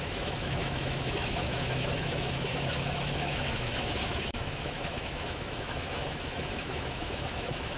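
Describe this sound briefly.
Steady rush of running water from a small stream.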